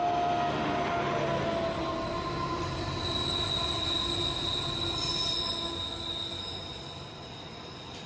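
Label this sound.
freight train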